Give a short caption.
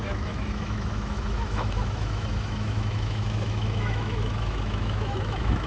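Car engine idling with a steady low hum among surrounding voices.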